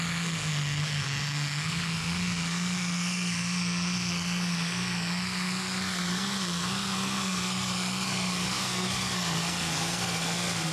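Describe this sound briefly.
Turbocharged diesel engine of a John Deere Limited Pro Stock pulling tractor running wide open under load as it pulls the sled down the track.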